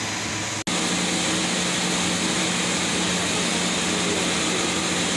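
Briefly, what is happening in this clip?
Steady industrial machinery noise in a lead-smelting cupola furnace plant: a continuous rush with a low hum.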